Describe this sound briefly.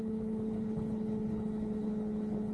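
2023 Suzuki GSX-R600's inline-four engine pulling through a gear.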